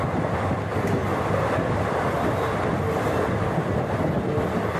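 Steady rumble of a passenger train coach running at speed, wheels rolling on the rails with wind noise rushing past.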